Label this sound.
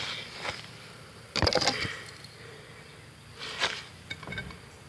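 footsteps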